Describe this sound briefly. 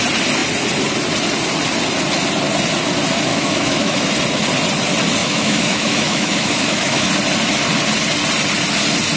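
Conveyor tunnel car wash running: large rotating brushes scrubbing a wet car while water sprays over it, a steady rush of noise.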